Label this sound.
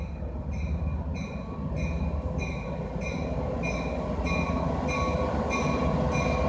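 locomotive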